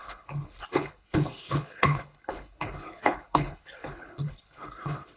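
Wooden spatula stirring a wet, creamy filling of chicken and mushrooms in béchamel around an enamelled frying pan, a regular run of squelching, scraping strokes about two to three a second.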